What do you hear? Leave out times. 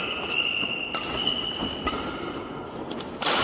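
Badminton doubles rally: sharp racket-on-shuttlecock hits and squeaking court shoes over the steady noise of a busy sports hall.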